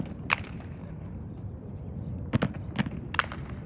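Sharp slaps and stomps from a four-person unarmed drill team working through a routine. There are two near the start, then a quick run of four about two and a half to three and a half seconds in.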